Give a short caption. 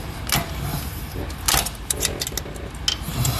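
Sharp metallic clicks and taps, irregularly spaced, from a screwdriver and steel valve-train parts as rocker arms are levered out over the exposed camshaft of a Dodge 4.7 V8, with a steady low hum underneath.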